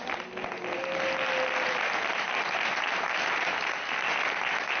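Audience applauding, many hands clapping at once, swelling over the first two seconds and then holding steady.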